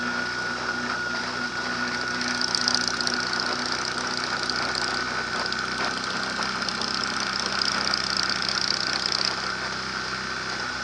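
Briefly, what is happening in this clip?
An engine running steadily, with a high whine held through it.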